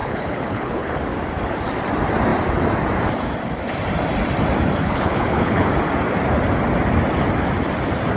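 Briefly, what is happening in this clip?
Sea waves breaking and washing up a sandy shore.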